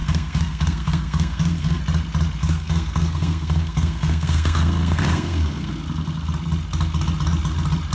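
Vintage Triumph parallel-twin motorcycle engine idling steadily with an even exhaust beat, running smoothly on its freshly rebuilt top end.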